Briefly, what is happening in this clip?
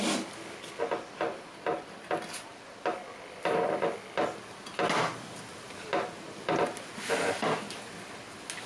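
A knife spreading whipped cream around the side of a cake.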